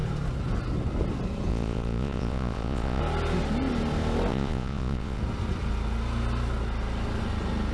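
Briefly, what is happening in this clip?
Motorcycle engine running under way at low speed, its revs rising and falling with the throttle several times.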